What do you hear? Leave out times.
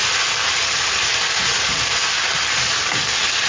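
Chicken, ginger, mushrooms and onion sizzling steadily in a hot non-stick wok, with a spatula stirring them and knocking against the pan now and then.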